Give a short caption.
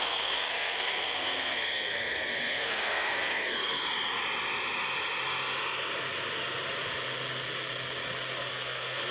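Baofeng handheld radio's speaker playing the FM downlink of the AO-91 amateur satellite on 145.960 MHz.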